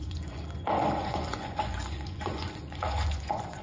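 Hands squishing and kneading pieces of rohu fish in a plastic bowl, working a wet spice marinade with gram flour and rice flour into them, with irregular wet squelches and a sharper knock about a second in.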